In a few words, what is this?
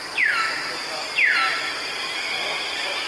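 animal call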